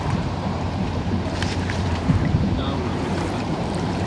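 Wind on the microphone over a steady low outdoor rumble, with faint voices in the background.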